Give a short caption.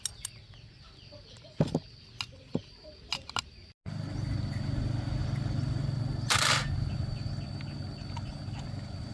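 Metal clicks, clinks and taps of hand tools and steel parts as a 4102 high-pressure pump is taken apart.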